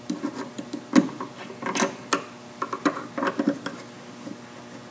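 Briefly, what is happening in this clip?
A screwdriver backing out the small screws that hold the body of a Marble Products 500 Dial-Flo shampoo bowl faucet.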